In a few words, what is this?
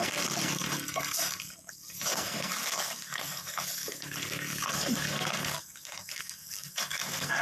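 rooster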